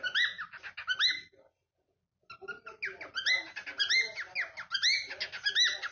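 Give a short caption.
Cockatiel singing.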